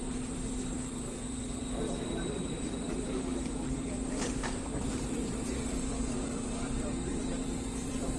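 Steady hum of a seatbelt rollover simulator's drive as it turns a car body over, with people talking in the background and a single click about halfway through.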